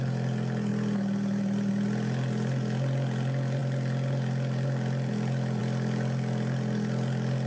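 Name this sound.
car exhaust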